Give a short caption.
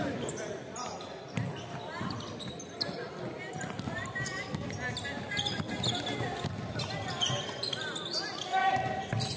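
Basketball game on a hardwood gym floor: the ball bouncing and players' voices calling out, echoing in a large hall.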